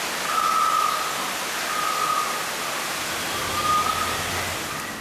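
Steady hiss of rushing water, with a bird whistling three short, level notes about a second and a half apart.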